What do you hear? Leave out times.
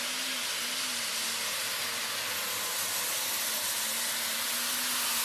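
Modified International pulling tractor's engine running flat out under load as it drags the weight-transfer sled, loud and steady with its pitch sagging slightly.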